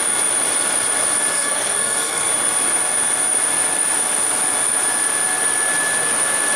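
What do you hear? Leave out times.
Helicopter cabin noise in forward flight, heard from inside the cockpit: a dense, steady rushing noise from the rotor and turbine, with a steady high-pitched whine on top.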